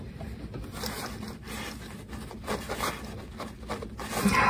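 Ignition coil lead wire being worked by hand through a tight rubber sheath: short, irregular rubbing and scraping of rubber on the wire's insulation, with a longer scrape near the end.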